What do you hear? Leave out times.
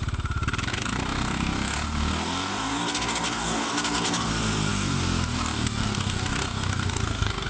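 Linhai 500cc four-stroke ATV engine running and revved up and down several times, with steadier running between the blips.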